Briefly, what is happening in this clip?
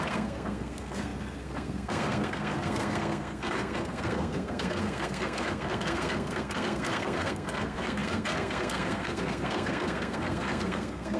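Kobelco hydraulic excavator pushing a large boulder with its bucket over loose rock and soil: a dense, irregular clatter and crunching of stones over the machine's steady low engine running.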